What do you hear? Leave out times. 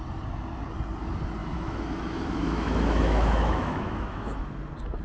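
A motor vehicle driving past.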